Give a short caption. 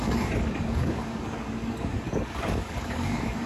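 Mack rear-loader garbage truck running with a steady hum while scrap plywood and wood pieces are thrown into its rear hopper, clattering and knocking.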